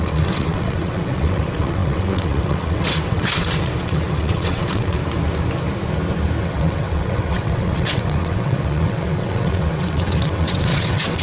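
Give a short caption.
Clear plastic bag crinkling and rustling in irregular bursts as a ferret scrambles over and through it, over a steady low hum.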